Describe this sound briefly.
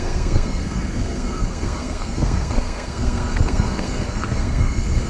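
Scott Scale hardtail mountain bike rolling fast down a dirt trail: a steady rumble of the tyres over the ground, with constant rattling and clicking from the bike as it bounces along.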